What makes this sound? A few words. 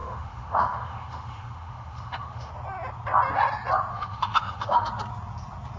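animal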